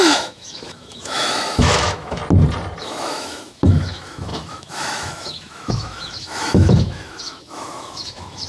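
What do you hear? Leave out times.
A string of separate knocks and thuds.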